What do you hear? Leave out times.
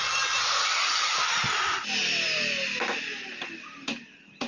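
Handheld trim router cutting a handle recess in a board through a template, running at full speed with a steady high whine.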